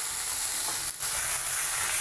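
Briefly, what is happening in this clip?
Boneless chicken pieces sizzling as they sear in hot oil in a frying pan, stirred with a wooden spatula.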